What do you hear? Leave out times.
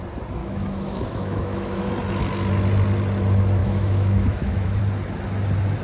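Street traffic: a motor vehicle's engine running close by with a steady low hum.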